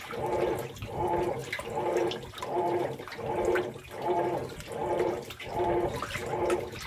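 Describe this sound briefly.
Whirlpool Cabrio top-load washing machine in its wash cycle, churning clothes in deep water.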